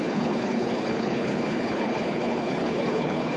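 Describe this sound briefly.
Moscow metro train pulling out of the station, its wheels rumbling steadily on the rails as it passes.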